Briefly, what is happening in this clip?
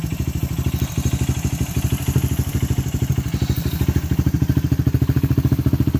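A 2003 Honda TRX250EX quad's single-cylinder four-stroke engine idling steadily and running well.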